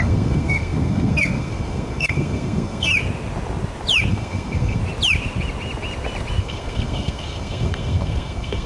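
Osprey calling: a series of about seven sharp, downslurred whistles that grow louder, followed by a faint rapid chattering trill about five and a half seconds in. Low wind rumble on the microphone runs underneath.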